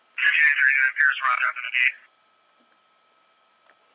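Police radio dispatch voice streamed from a scanner feed and played through an iPod touch's small speaker: about two seconds of fast, thin, radio-like speech, then a faint steady high tone over near silence.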